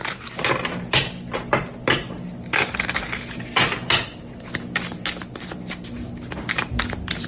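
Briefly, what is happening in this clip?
A deck of cards being shuffled by hand.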